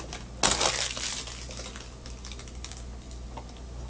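Protective plastic film being peeled off a new Akai MPK Mini 3 keyboard controller: a short crinkle a little over half a second in, then faint clicks and rustles of the plastic being handled.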